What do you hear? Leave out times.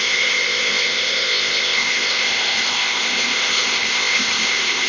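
Woodworking bandsaw fitted with an M42 bimetal blade, cutting through a dark hardwood board fed on edge: a steady machine whine mixed with the hiss of the blade in the wood.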